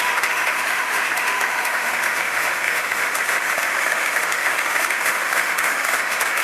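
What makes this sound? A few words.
audience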